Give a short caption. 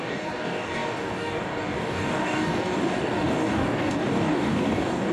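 Norfolk Southern freight train rolling past, its boxcars, tank cars and hoppers making a steady rumble and clatter on the rails. The diesel locomotive's air horn sounds two long blasts.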